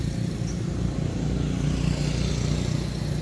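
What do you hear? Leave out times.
Vehicle engines passing at a steady distance, a low hum that swells and fades several times, with a few short bird chirps above it.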